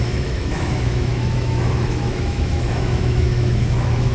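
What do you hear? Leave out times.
Steady low hum and rush of a large building's ventilation or air-handling system, unchanging throughout, with no distinct knocks or clicks.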